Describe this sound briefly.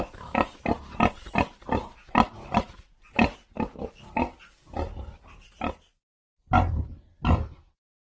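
Pigs grunting.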